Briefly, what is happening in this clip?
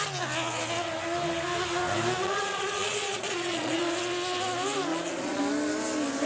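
Several autocross race cars at racing speed on a dirt track, their engines revving and overlapping, the pitch repeatedly climbing and dropping as they accelerate and back off through the corners.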